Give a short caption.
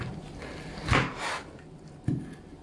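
Plastic cling film being peeled and rubbed off a frozen fish roll.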